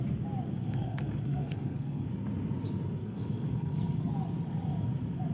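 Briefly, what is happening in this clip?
Chorus of insects trilling steadily at high pitch, one of them in a rapid pulsing buzz, over a steady low rumble.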